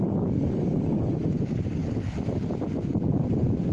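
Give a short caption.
Wind buffeting a smartphone microphone over gentle surf washing on a sandy shore.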